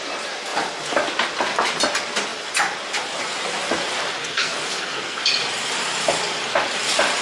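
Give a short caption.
Butcher's knife working through a pig carcass on a wooden block: wet slicing and scraping along flesh and ribs, with many small irregular clicks of the blade on bone and board.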